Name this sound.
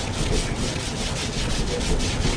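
cat licking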